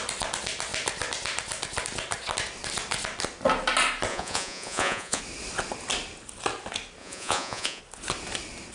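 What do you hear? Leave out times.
A deck of tarot cards being shuffled by hand.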